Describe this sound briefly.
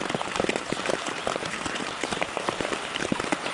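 Rain dripping onto leaves and surfaces: a soft, irregular patter of drops and small ticks.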